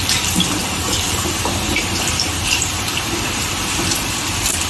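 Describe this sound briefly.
Rice-flour-battered potato and pointed gourd fingers deep-frying in a kadai of hot oil: a steady sizzle with small crackles and a few sharp clinks of a perforated spoon against the pan.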